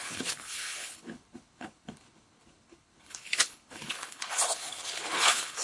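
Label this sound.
canvas handling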